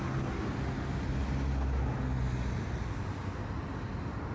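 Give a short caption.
Steady road traffic: car and truck engines and tyres going by.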